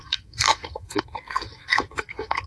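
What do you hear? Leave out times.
Raw red onion being chewed in the mouth.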